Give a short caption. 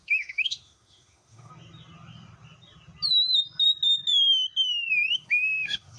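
Oriental magpie-robin singing.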